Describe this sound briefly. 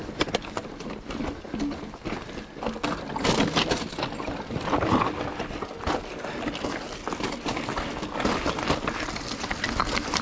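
Mountain bike descending a rough, rocky trail: tyres grinding over rock and the bike rattling, with frequent sharp knocks throughout.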